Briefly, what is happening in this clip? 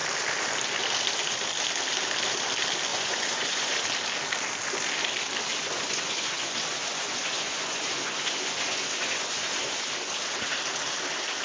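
Heavy rain falling steadily on a corrugated roof and running off its edge in streams: a constant, even hiss.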